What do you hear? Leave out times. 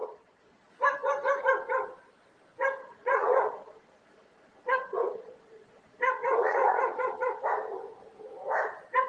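A dog barking in clusters of several quick barks, with short pauses between the clusters.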